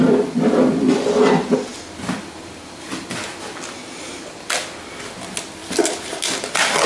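White acrylic paint being squeezed out of a plastic bottle onto a canvas in an uneven sputter, followed by a series of sharp clicks and taps as paint bottles and their caps are handled.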